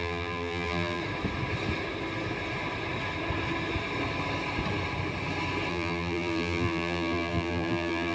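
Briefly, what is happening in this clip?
Doosan DX225LCA crawler excavator's diesel engine running steadily with a constant hum while the bucket presses bamboo stakes into soft peat ground.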